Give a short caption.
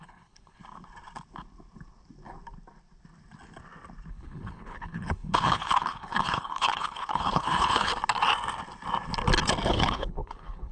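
Underwater sound of spearfishing.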